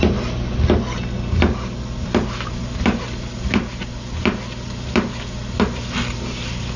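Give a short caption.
Chef's knife chopping porcini mushrooms on a plastic cutting board.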